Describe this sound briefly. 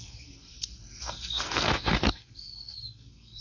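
Small birds chirping faintly and intermittently in the background.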